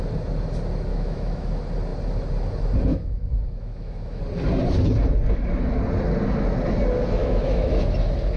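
Steady low drone of a truck moving at highway speed, heard from inside the cab: engine and road noise, louder for a moment about four and a half seconds in.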